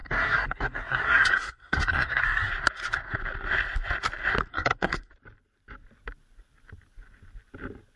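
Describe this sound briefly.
Rough rubbing and wind noise on an action camera's microphone mounted on a selfie pole, with scattered clicks and knocks.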